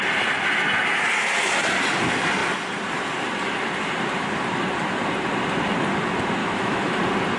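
Steady wind noise buffeting the microphone, with a passing car's tyres hissing on the wet highway, loudest from about a half to two and a half seconds in. A short high chirp near the end.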